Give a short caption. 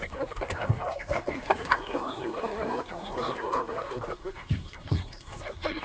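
A flock of chickens clucking, many short calls overlapping without a break.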